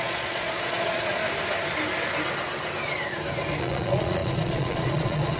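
Steady mechanical running noise from a workshop boring machine's motor, with a deeper hum coming in about three seconds in.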